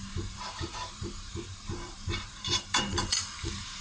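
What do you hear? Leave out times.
Gulab jamun frying in hot oil in a kadhai, the oil sizzling, while a metal spoon is worked in the pan to lift them out, with a run of soft knocks and several sharp metal clinks against the kadhai.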